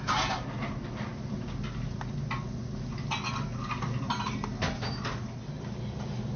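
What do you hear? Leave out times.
Restaurant room ambience.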